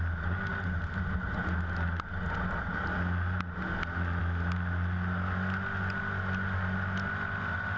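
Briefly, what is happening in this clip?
A dirt-track stock car's V8 engine at racing speed, heard from inside the cockpit. The engine note holds steady for stretches and turns rough and uneven in between, several times over, with scattered short clicks and rattles.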